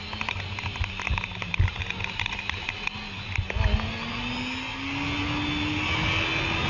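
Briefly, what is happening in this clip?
Motorcycle engine running.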